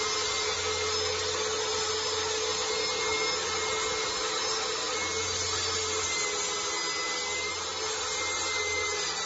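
Ryobi benchtop table saw running under load while ripping a plywood sheet: a steady whine over the continuous cutting noise, easing slightly near the end.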